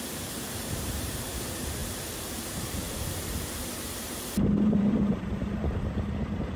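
Shelled corn pouring from a grain bin's side-draw spout into a grain trailer, a steady loud hiss of kernels. About four seconds in it cuts off sharply, leaving a quieter steady low hum.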